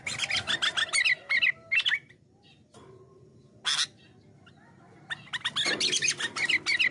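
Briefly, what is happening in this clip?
Sooty-headed bulbul calling: bursts of chirping and harsh chattering notes in clusters, with single sharp notes between them.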